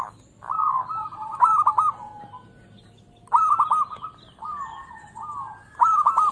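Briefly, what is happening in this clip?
Local zebra dove (perkutut) singing: groups of rapid, short, high coos, repeated with brief pauses between phrases.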